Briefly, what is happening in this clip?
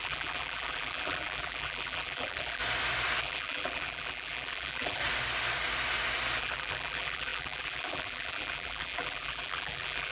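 Stir-fry sizzling steadily in a nonstick frying pan as wooden spatulas toss napa cabbage, shrimp and vegetables over high heat. About a dozen sharp, irregular clacks of the wooden spatula against the pan cut through the hiss.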